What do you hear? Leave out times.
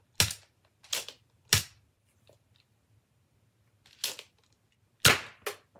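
Sharp plastic clacks of a small toy dart pistol being loaded and primed, about seven in all.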